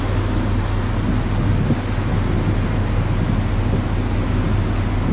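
Steady rushing of a cruise ship's churning stern wake, with the low, even hum of the ship's engines underneath.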